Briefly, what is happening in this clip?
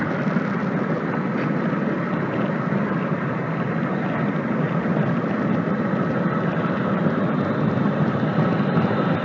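HO scale model train running along its track, heard from a camera riding on the train: a steady rumble and rattle.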